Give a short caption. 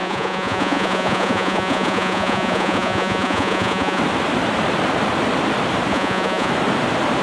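Fast whitewater rushing over and through a river log jam, a steady, loud wash of water with the current ripping.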